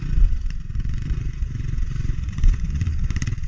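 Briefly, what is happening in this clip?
ATV engine working through deep mud, its revs surging and falling repeatedly.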